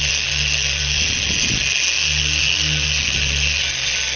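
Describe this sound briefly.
Angle grinder with a wire cup brush scrubbing rust off a steel spade blade: a steady motor hum under the harsh hiss of the spinning wire bristles on the metal.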